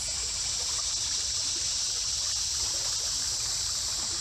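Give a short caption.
Shallow creek water trickling steadily.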